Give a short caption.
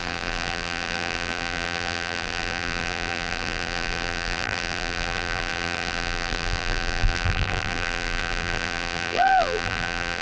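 Whitewater rapids at high release flow rushing and breaking around a kayak, heard close up from the boat.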